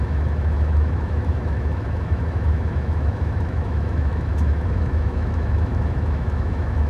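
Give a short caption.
Hino Profia heavy truck's diesel engine idling steadily, heard from inside the cab as a low, even hum.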